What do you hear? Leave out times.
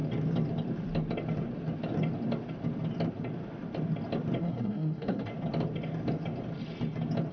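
Firecrackers and fireworks going off all over a city: an unbroken crackle of overlapping pops and bangs over a steady low hum.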